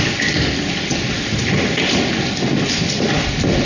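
Footsteps on a hard floor: a string of uneven knocks and taps as a person walks forward.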